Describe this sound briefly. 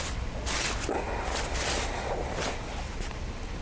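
Scattered sharp clicks and knocks, about a dozen at irregular intervals, from a front door and a suitcase being handled as someone comes in, with a jangle of keys.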